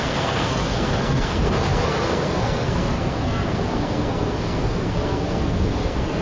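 Wind noise on the microphone over the steady wash of ocean surf.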